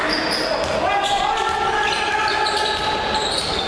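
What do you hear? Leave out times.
Game sound from a basketball arena: a ball bouncing on the hardwood and voices echoing in the large hall.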